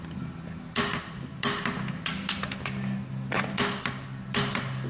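Click-type torque wrench on a motorcycle's oil drain plug giving about eight sharp metallic clicks, irregularly spaced, as the plug is tightened to its 43 N·m setting.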